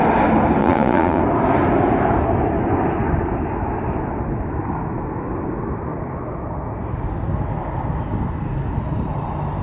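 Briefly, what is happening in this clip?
Boeing 737 MAX 8's CFM LEAP-1B turbofans on landing approach, passing low overhead.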